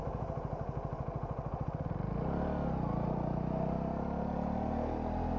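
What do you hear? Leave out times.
Motorcycle engine running as the bike rides along, its revs climbing and dropping back several times as it accelerates and shifts gear.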